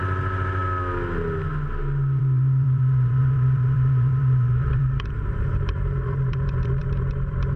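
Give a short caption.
Powered parachute's engine and propeller running steadily in flight.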